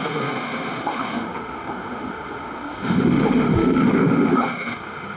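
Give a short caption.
Scuba divers' exhaled bubbles heard underwater.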